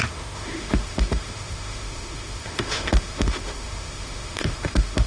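Scattered light clicks and knocks, about ten in all and unevenly spaced, from handling the recording device, over quiet room tone.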